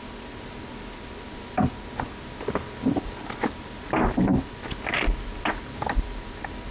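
Handling noise from the unboxing: a run of small clicks, taps and knocks as hands move a cable and reach into the cardboard box, starting about one and a half seconds in and loudest around the middle.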